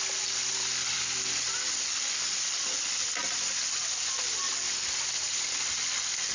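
Hot oil sizzling steadily in an electric skillet as breaded pieces deep-fry, with a fork moving them around. One sharp click about three seconds in.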